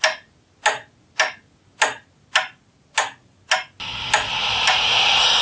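Clock ticking steadily, a little under two ticks a second. About three and a half seconds in, a hiss swells up behind the ticks.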